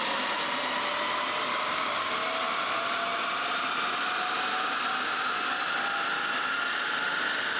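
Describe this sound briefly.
Volkswagen Golf 6 1.4 TSI turbocharged four-cylinder engine pulling under load on a chassis dynamometer during a power measurement run.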